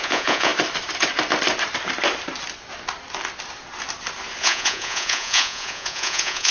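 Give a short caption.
Rolled paper funnel crinkling as it is squeezed and worked in the neck of a plastic soda bottle to get chunky sugar through.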